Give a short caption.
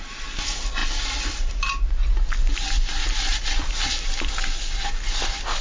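Oil-soaked cloth rags rubbing mustard oil over hand-carved stone pots, a continuous wet scrubbing sound with small clicks of stone against cloth.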